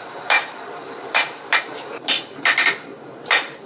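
Hand hammer striking a hot 3/8-inch steel bar over the anvil's edge: about nine ringing blows at an uneven pace, with a quick cluster of three near the middle. The bar is being hit half on, half off the edge and turned 90 degrees between blows to forge an isolation.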